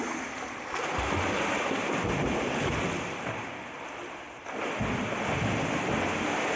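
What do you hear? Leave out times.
Water splashing in a swimming pool, a steady rush that swells and eases.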